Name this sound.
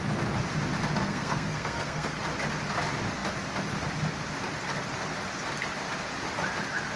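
thunderstorm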